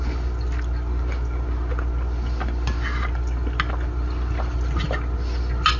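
Spoon working through gravy-soaked turkey and stuffing on a ceramic plate: faint wet sounds and small ticks, with one sharp click of the spoon against the plate about five and a half seconds in.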